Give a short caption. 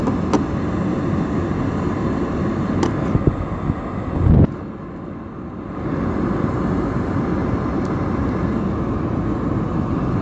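Steady road and engine noise heard from inside a moving car's cabin.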